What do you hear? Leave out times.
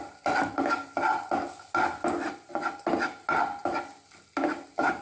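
Wooden spatula stirring cashews and raisins frying in ghee in a nonstick pan.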